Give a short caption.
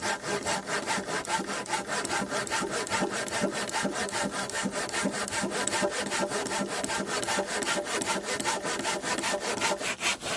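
Hand saw cutting through wood in quick, even back-and-forth strokes.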